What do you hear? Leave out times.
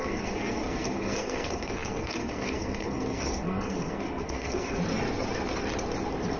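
Wire whisk beating flour into cake batter in a stainless steel bowl.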